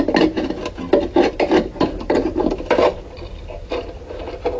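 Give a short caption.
A Dremel rotary tool with a cutting disc whines as it cuts through rusty sheet steel.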